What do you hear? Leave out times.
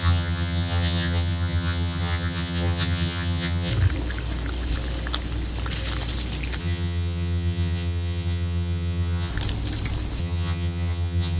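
Black bear feeding at a wooden feeding platform: scattered clicks and knocks of it handling and eating, over a steady low hum.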